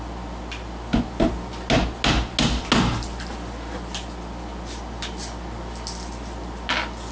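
Hammer tapping a small nail into the wooden panel of a cube organizer: six quick taps in about two seconds, the last the hardest, then one lighter knock near the end.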